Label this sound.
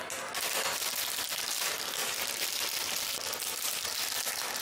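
biscuit packet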